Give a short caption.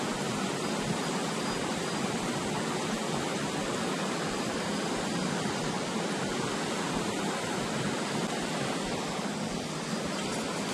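Steady rush of flowing river water.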